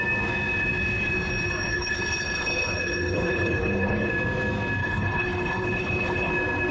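BNSF covered hopper cars of a grain train rolling across a railroad bridge: a steady rumble of steel wheels on rail with several high, steady wheel-squeal tones held over it.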